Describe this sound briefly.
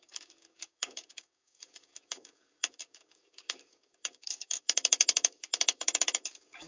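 Hand hammer striking red-hot steel on an anvil: shearing blows to raise the top of a gun barrel's tang.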